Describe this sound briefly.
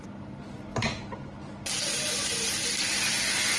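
A single knock.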